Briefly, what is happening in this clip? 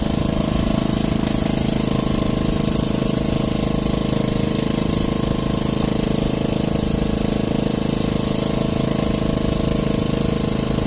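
Small engine running steadily and close by, with an even, unchanging note.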